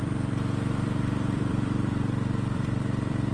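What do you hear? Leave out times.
Sears SS/14 vintage garden tractor's original 14-horsepower single-cylinder engine running steadily under load as it pulls a trailer stacked with firewood.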